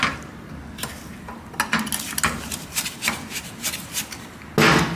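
Flat-blade screwdriver clicking and scraping against a Piaggio SKR 125 scooter carburettor while its jets are being unscrewed, in scattered small metallic ticks. A louder burst of clattering noise comes near the end.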